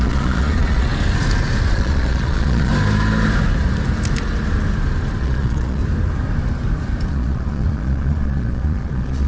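Road traffic: a car passing, its sound swelling about two and a half to three and a half seconds in, over a steady low rumble.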